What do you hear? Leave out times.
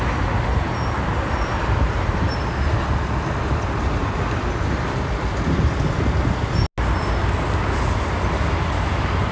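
Steady freeway traffic noise from the engines and tyres of passing cars and trucks.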